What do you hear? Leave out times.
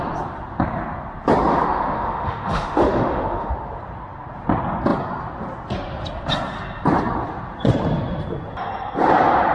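Tennis ball being struck by rackets and bouncing on an indoor court during rallies, a string of sharp hits each echoing in a large hall.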